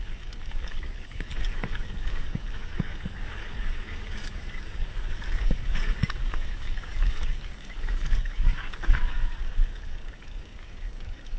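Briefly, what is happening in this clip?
Mountain bike riding fast down a dirt trail: steady wind buffeting and tyre rumble.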